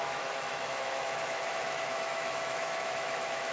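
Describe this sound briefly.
The 16-cylinder EMD 567 two-stroke diesel engine of a Nohab M61 locomotive running under load, heard close up inside its engine room.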